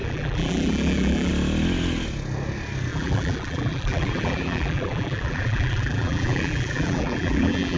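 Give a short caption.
KTM enduro dirt bike engine running under throttle as the bike is ridden through snow, its pitch rising and falling with the throttle.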